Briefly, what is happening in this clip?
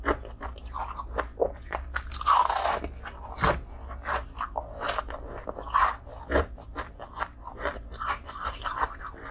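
Close-miked biting and chewing of moulded ice: rapid crunching cracks throughout.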